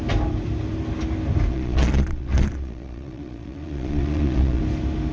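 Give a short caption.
Volvo ECR88D mini excavator's diesel engine running steadily under digging load, with short knocks now and then.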